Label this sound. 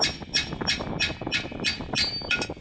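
hammer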